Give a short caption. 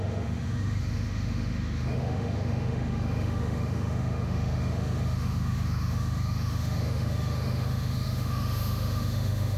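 A Union Pacific diesel locomotive sounds its horn at a grade crossing in a series of long and short blasts over the heavy low rumble of its engine.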